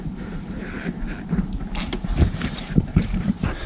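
Rustling and handling noises with two sharp knocks about three seconds in, as a live burbot is laid and held on a fish measuring board on the carpeted floor of a boat.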